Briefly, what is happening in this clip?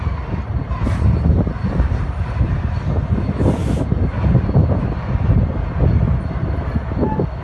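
Three diesel-electric freight locomotives, two Norfolk Southern and one Union Pacific, rolling slowly in reverse over a grade crossing: a steady deep engine rumble with wheels on rail.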